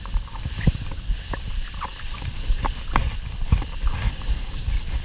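Skis sliding through snow, heard from a camera worn by the skier: a steady low rumble with irregular sharp clicks and knocks as the skis and poles ride over the tracks.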